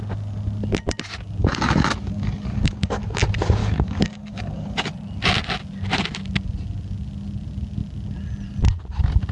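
Irregular clicks, knocks and scrapes from handling the camera and light against the exhaust parts under the vehicle, with one louder knock near the end, over a steady low hum.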